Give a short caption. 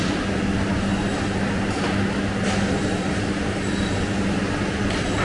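Steady electric machinery hum of a meat-processing line, with four brief rustles and knocks as pork is handled in plastic bags on a steel table.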